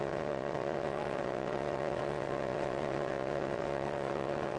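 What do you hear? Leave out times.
Vermeer wood chipper's engine running steadily at constant speed, a loud unchanging drone with a steady hum of several tones.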